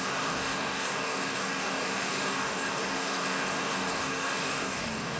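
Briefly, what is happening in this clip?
A tractor engine running steadily.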